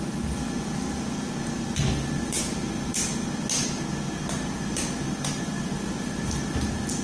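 A fork clicking and tapping against a pan as shredded cabbage is spread and pressed into it: a run of sharp ticks, the loudest four coming between about one and a half and three and a half seconds in, then a few fainter ones.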